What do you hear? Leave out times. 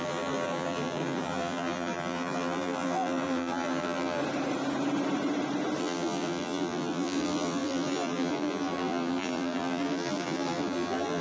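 Construction-site noise: a steady machine engine hum with indistinct voices of workers talking.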